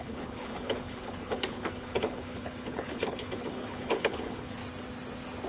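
Soft rustling and scattered small clicks of light cotton fabric being handled and wriggled back into a sewing machine's wide hem foot while the machine is stopped, over a steady low hum.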